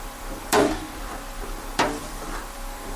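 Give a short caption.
Sheet-metal fender panel being rolled through an English wheel with the wheel pressure just raised, planishing the panel.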